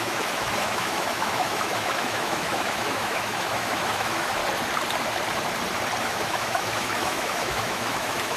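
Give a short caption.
Steady rush of running water, with a few brief sharp clicks over it.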